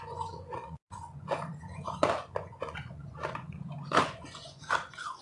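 Close-miked chewing of crushed refrozen ice, with irregular sharp crunches as the ice breaks between the teeth. There is a brief silent dropout about half a second in.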